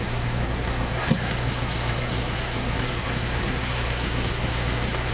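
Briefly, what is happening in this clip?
Diesel truck engine idling steadily, its injection pump freshly calibrated and refitted.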